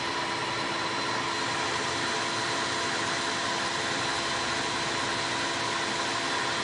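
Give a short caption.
Stand mixer running steadily at high speed, its whisk beating eggs and sugar into a thick, creamy batter. The motor gives a constant, even hum that does not change pitch.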